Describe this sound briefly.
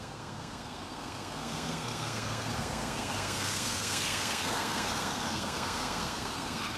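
A car driving by on the wet street.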